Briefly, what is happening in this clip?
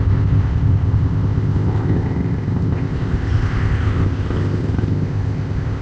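Suzuki Gixxer 150 Fi's single-cylinder engine running while the motorcycle is ridden.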